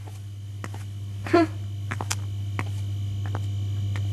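A low, steady electrical hum that swells gradually louder, with scattered sharp clicks like footsteps on a hard floor. A brief vocal sound comes about one and a half seconds in.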